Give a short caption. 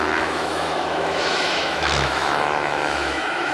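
Turbine-powered scale RC model helicopter (a Eurocopter EC-145) in flight: a steady turbine whine over the rotor sound.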